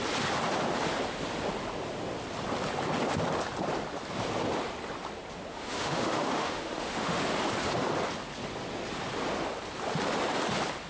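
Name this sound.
ocean waves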